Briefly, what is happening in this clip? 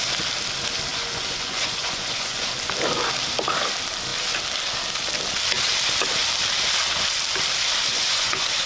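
Chopped onion and green chillies sizzling in hot oil in a clay pot, stirred and scraped with a wooden spatula.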